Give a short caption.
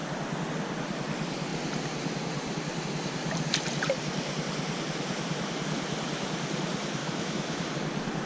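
A shallow, rocky trout stream running steadily over stones and riffles.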